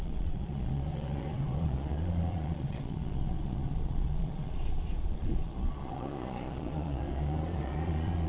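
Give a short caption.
City bus heard from inside its cabin while moving: a steady engine and road rumble.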